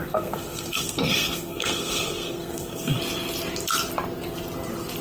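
Close-up eating sounds: a person chewing a soft mouthful of rice and beans, with quiet wet mouth smacks and clicks scattered through, a few sharper ones about a second and a half and three and a half seconds in.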